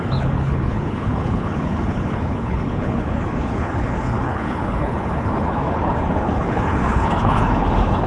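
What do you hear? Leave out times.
City street traffic.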